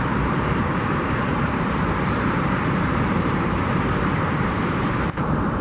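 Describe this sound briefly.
Boeing 777-300ER's GE90 turbofan engines during landing and rollout: a steady, dense jet noise, heard from a distance.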